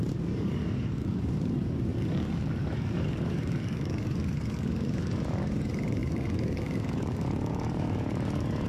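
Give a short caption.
Steady low rumble of wind buffeting the microphone, mixed with engine and road noise, as heard riding a Honda LEAD125 scooter.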